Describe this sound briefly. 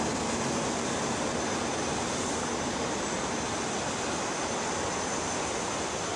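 Airbus A340-600's four Rolls-Royce Trent 500 turbofans at taxi power.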